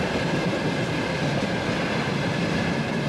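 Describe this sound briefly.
Long freight train of rail tank cars rolling past close by: a steady rumble of steel wheels on rail.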